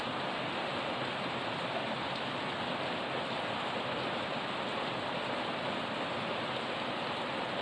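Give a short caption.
Heavy rain pouring steadily onto a paved yard and garden plants: a loud, even hiss that neither swells nor breaks.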